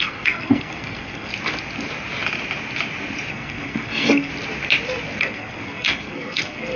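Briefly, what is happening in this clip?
Close-miked eating by hand: wet chewing and mouth clicks, with squishing of rice and curry as fingers mix it on steel plates, heard as irregular sharp clicks and squelches.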